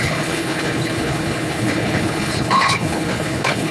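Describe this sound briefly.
Motor-driven trough mixer running with a steady hum while churning damp moulding sand.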